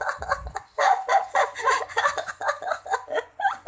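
A high-pitched voice chattering fast, with no clear words.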